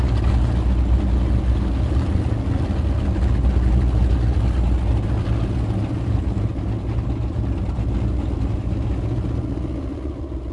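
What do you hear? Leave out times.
Triple Mercury engines of a Fountain 47 Lightning powerboat running steadily with a deep, even engine note.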